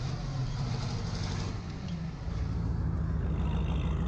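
Big diesel tractor engine running steadily, heard from inside the cab; its low note shifts slightly about halfway through.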